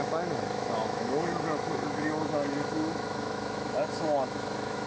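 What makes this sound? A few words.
motor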